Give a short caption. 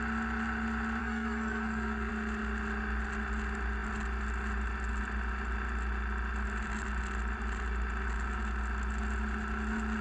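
A vehicle driving on a gravel road: steady engine drone and tyre rumble, with a few humming tones that shift slightly in pitch.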